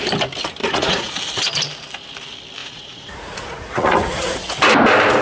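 BMX bike being ridden on street surfaces: clatter, clicks and knocks from the bike and tyres for the first couple of seconds, then louder rough scraping noises near the end.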